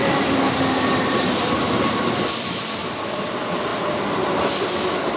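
Keihan 2200-series electric train running past on curved track: a steady wheel-and-rail rumble with a faint whine. Two short high hisses come about two and a half and four and a half seconds in.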